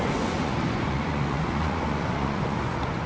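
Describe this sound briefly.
Road traffic noise: the steady hum of a passing car, slowly fading away.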